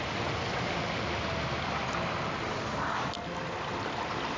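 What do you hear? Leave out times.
Sea waves washing on a rocky shore: a steady rushing hiss that steps abruptly up and down in level a few times.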